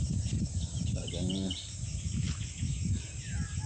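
Insects, crickets by the sound of it, chirring steadily in a fast pulsing trill, with a few short bird chirps. Irregular low thumps and rumble on the microphone are louder than the insects, and a short pitched call comes about a second in.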